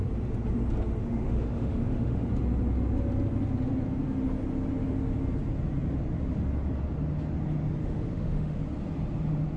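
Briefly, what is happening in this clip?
Cabin noise of an articulated transit bus under way: a steady low rumble of engine and road noise, with drivetrain tones that shift in pitch now and then, and a couple of faint clicks.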